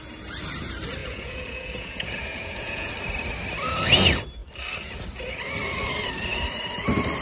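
Whine of a Traxxas TRX-4 RC crawler's electric motor and gear drive as it climbs, changing pitch with the throttle and rising sharply in a brief burst of power about four seconds in.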